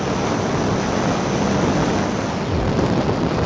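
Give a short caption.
Wind rushing past a radio-controlled model aircraft in flight, heard from its onboard camera, with the thin whine of its motor.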